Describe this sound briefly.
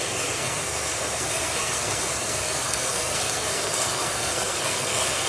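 Oil, onions and freshly added spice powders sizzling in an aluminium karahi: a steady hiss.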